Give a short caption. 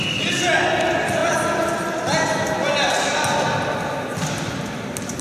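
Futsal game in an echoing sports hall: players' shouts and calls, with the ball knocking off feet and the wooden floor.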